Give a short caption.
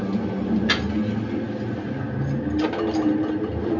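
Metal kitchenware clinking and knocking.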